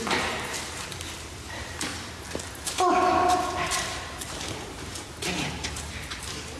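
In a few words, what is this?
speech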